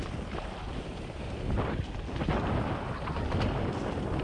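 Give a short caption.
Wind buffeting a helmet-mounted camera's microphone as a mountain bike descends rough dirt singletrack at speed, with a steady rumble of tyres on the trail and frequent short knocks and rattles from the bike over bumps.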